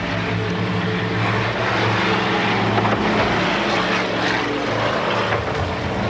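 Several Chevrolet Camaros' engines running steadily together as the cars drive in close formation, a continuous droning hum with tyre and road noise over it.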